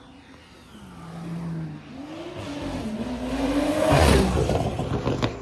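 A car accelerating hard past, its engine revving up, dipping briefly about two seconds in as it shifts, then climbing again to its loudest about four seconds in as it goes by, and fading. A single sharp crack near the end.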